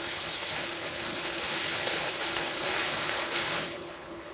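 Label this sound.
welding arc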